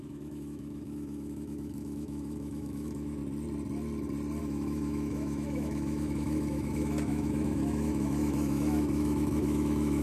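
Twin-turbo Suzuki GSX-R1000 drag bike's engine idling at a steady pitch, growing gradually louder.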